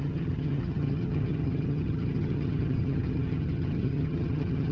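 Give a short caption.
Aprilia Tuono V2 motorcycle engine heard from onboard while riding, with wind noise.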